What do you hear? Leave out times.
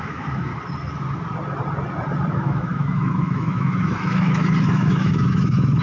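Large buses driving past close by, one after another, their diesel engines running and tyres hissing as each swells up and fades. Later a heavy low engine drone builds and cuts off suddenly, leaving a steadier traffic rumble.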